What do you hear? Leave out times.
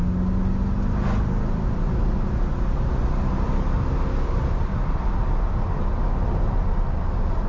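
Car engine accelerating.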